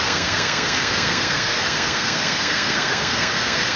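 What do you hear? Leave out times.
Steady, even rushing of a waterfall, a hiss-like roar of falling water with no change in pitch or rhythm.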